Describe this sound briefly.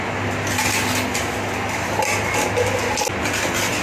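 Light clicks and knocks of hands handling a raw chicken and vegetables in an aluminium cooking pot.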